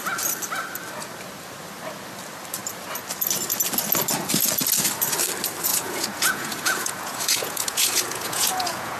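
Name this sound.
goose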